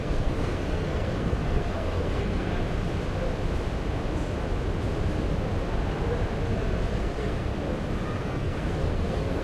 Marseille Street
City, Marseille, Street